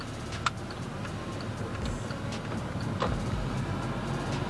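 Steady low rumble of a car driving slowly, heard from inside the cabin, with a few sharp ticks in the first second.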